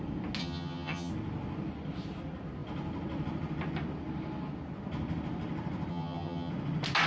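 Carrom striker and wooden coins on a carrom board: a few light clicks as the striker is set down and adjusted, then a sharp clack near the end as the shot is struck and the pieces hit each other, over a steady low hum.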